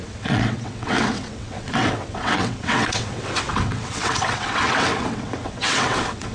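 Wet squelching of a water-soaked, mushy soap bar being squeezed and kneaded between wet hands in foamy water. The squishes come unevenly, about one or two a second, with one sharp click about three seconds in.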